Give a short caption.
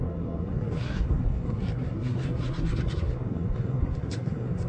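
A steady low machine hum.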